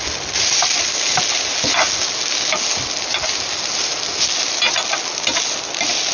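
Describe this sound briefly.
Crinkle-cut hash brown potatoes sizzling in a cast-iron skillet, turned with a metal spatula that scrapes and clicks against the pan.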